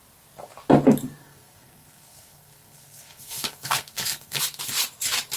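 A single knock about half a second in, then a deck of tarot cards being shuffled by hand: a quick run of soft card slaps and flicks, about five a second.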